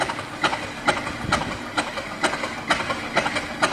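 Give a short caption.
English Electric 16-cylinder diesel engine of a Class 50 locomotive running while stationary.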